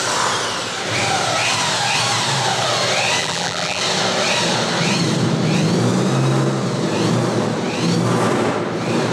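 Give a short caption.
Electric power drill running under load, a loud continuous motor whine with a repeated rising sweep in pitch.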